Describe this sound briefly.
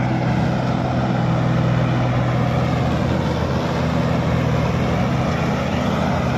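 Mahindra tractor diesel engines, together with the engines of the tractors behind, running steadily and loud while hauling a heavily loaded sugarcane trolley.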